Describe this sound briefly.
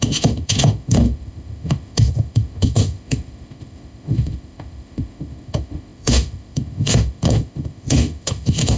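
Parts of a PillBug fidget toy clicking and clinking as it is handled and taken apart by hand.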